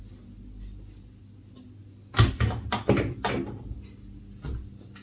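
An interior door being opened: a sudden cluster of clicks and knocks from the handle and latch about two seconds in, then one more knock a couple of seconds later.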